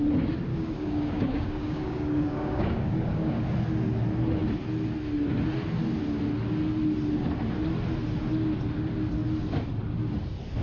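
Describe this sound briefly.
Speedboat engine running flat out at a steady, slightly wavering pitch, with the hull's rush of water and spray through it.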